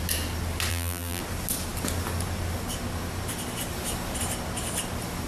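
Light clicks and taps from small hand tools and a marker pen being handled at a workbench, the sharpest about a second in, followed by faint scratchy ticks. A steady low hum sits underneath and fades out partway through.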